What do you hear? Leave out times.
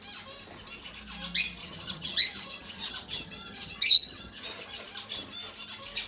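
Small finches calling: many short, high chirps.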